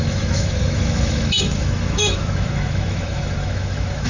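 Heavy diesel engine running with a steady low rumble, with two short high horn toots about a second and a half and two seconds in.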